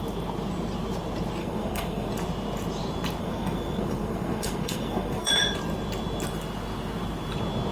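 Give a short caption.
Eating rice and fish curry by hand: quiet chewing and soft squishing of food, with faint scattered clicks over a steady low room hum.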